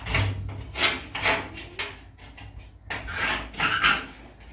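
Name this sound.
scraping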